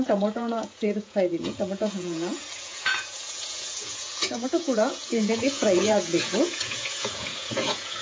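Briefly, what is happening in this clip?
Sliced onions and whole spices sizzling in oil in an aluminium pressure cooker, stirred and scraped with a steel spoon, with a sharp clink of the spoon on the pot a couple of times.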